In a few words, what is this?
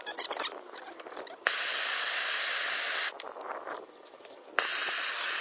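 propane torch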